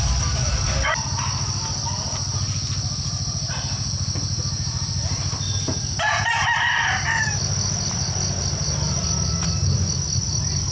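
A rooster crowing twice, once about six seconds in and again near the end.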